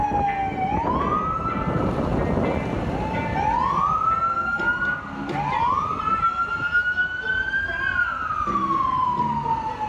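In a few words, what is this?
siren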